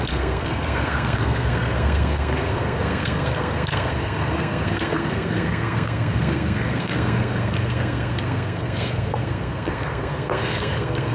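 Close-up eating sounds of rice and curry eaten by hand: fingers squishing and mixing food on steel plates, with wet chewing and lip-smacking as scattered short clicks. One sharper click comes about ten seconds in, over a steady low hum.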